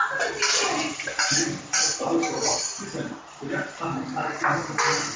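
A metal spoon scraping and clinking against steel cookware as noodles are scooped out of a saucepan into a larger pot and stirred. It makes a run of irregular clatters and knocks.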